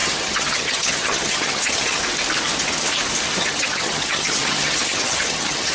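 Steady heavy rain falling, with many sharp ticks of single drops landing close by.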